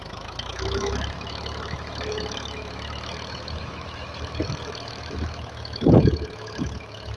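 Massey Ferguson 240 tractor's three-cylinder diesel engine running steadily under load as it pushes soil with its front blade. A brief, louder burst of low noise comes about five and a half seconds in, with a few smaller ones around it.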